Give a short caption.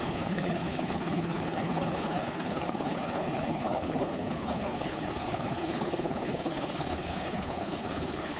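U.S. Coast Guard HH-60 Jayhawk helicopter's main and tail rotors and twin turboshaft engines running loud and steady as it lifts off into a low hover.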